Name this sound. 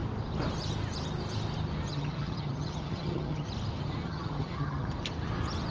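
outdoor ambience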